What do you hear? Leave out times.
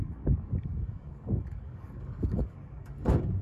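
Irregular dull knocks and thumps from handling and walking with a handheld camera.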